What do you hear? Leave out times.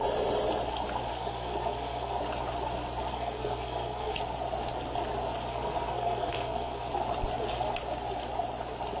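Underwater recording of a scuba diver's regulator breathing.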